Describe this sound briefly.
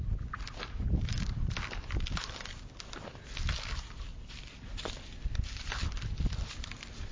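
Footsteps on a frozen pond's ice, with frequent sharp cracks and crackles under the boots.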